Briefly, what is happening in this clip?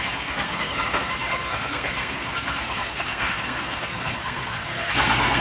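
Stationary diesel engine driving a homemade circular sawmill, running steadily with a fast, even low beat under a broad whirring noise.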